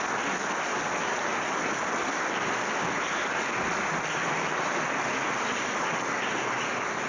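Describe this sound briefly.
Audience applauding, steady and loud.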